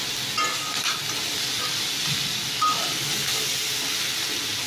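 Metal spatula stirring vegetables and shredded cabbage in an aluminium kadai, over a faint sizzle of frying. There are a few short metallic clinks of the spatula on the pan with a brief ring, about a second in and again around three seconds in.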